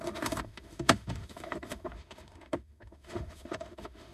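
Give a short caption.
Hyundai Avante AD glovebox and cabin air filter cover plastics being refitted by hand: scattered clicks, knocks and rubbing of plastic trim.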